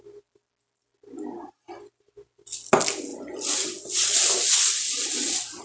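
A few light handling knocks, then, about halfway through, a sudden start of plastic shopping bag rustling and crinkling as items are dug out of the bag.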